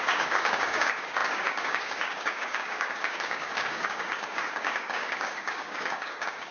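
Audience applauding, a dense steady clapping that slowly grows quieter.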